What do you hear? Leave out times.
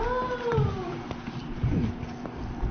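Irregular knocks and thumps from handling things and moving over wooden floors and boards.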